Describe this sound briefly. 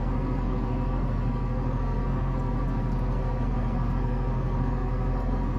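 Vehicle engine idling steadily, heard from inside the cab.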